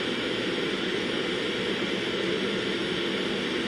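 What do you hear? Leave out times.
Steady, unchanging background hiss and hum of room ventilation and equipment noise. No distinct motor sound starts or stops.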